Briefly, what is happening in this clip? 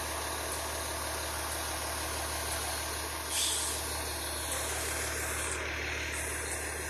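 Fire engine's diesel engine idling, a steady low hum, with one short knock late on.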